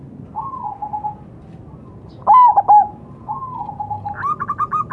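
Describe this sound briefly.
Zebra dove (perkutut) cooing.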